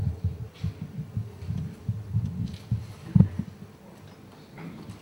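Rapid low, muffled thumps, about four or five a second, with one stronger thump about three and a half seconds in; they die away near the end.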